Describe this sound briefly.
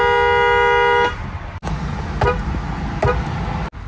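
Toyota Highlander car horns.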